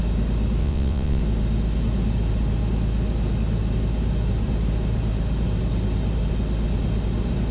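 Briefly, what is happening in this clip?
Beechcraft A36 Bonanza heard from the cockpit, its engine at idle with the propeller pulled back to low rpm in a power-off glide simulating an engine failure: a steady low drone of engine and airflow.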